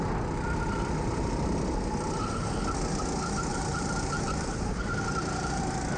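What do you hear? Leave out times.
Go-kart engine running hard, its pitch climbing slowly as the kart accelerates and dropping back, several times over, under a steady rushing noise.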